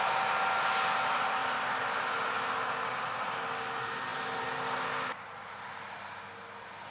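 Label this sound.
combine harvester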